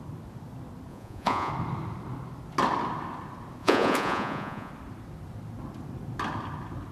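Tennis rally: a ball being struck by rackets and bouncing on the court, four sharp pops with the loudest about three and a half seconds in, each ringing on with the echo of an indoor tennis hall.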